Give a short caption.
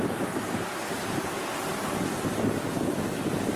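Jet airliner engines running at taxi power: a steady, even rushing noise with a faint hum in it.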